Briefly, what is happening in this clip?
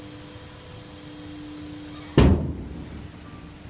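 LINKA straw bale feeder running with a steady machine hum.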